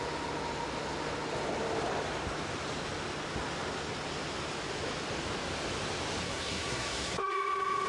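Steam locomotive approaching with a steady noise of the running train, then its whistle blowing with a sudden loud start near the end, a chord of several steady tones held on.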